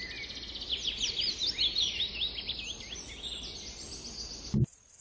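A small bird singing a quick run of repeated down-slurred chirps over a faint steady outdoor background noise; everything cuts off suddenly about four and a half seconds in.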